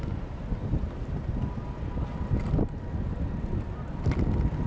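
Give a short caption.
Wind rumble and road noise at a GoPro mounted on a moving Citi Bike in city traffic, with scattered knocks as the bike jolts over the pavement.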